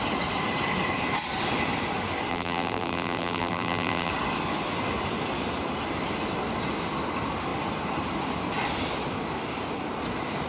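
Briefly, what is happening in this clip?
Narrow-gauge steam tank locomotive 99 773 starting away with its train.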